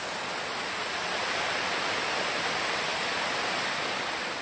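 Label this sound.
waterfall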